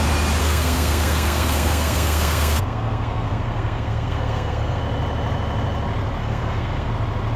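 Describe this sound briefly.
Wood-Mizer LT50 band sawmill cutting through a log: the mill's engine running steadily under load with a dense hiss of the band blade and sawdust.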